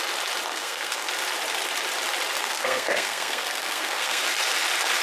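Lacinato kale sizzling as it hits hot olive oil in a pan with shallots, garlic and Fresno peppers: a steady frying hiss with small crackles. A brief louder sound about two and a half seconds in.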